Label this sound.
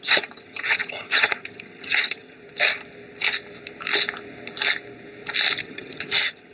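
crunching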